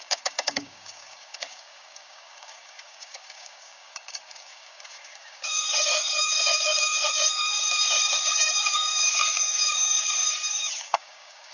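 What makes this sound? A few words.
power tool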